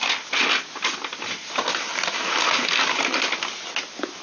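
Crinkling and rustling of wrapping as a sneaker is handled and taken out, in a series of irregular crackles.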